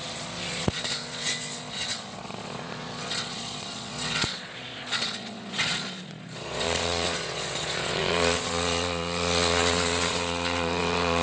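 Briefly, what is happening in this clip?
Backpack brush cutter engine running at high speed as it cuts thick grass, its pitch wavering up and down under the changing load.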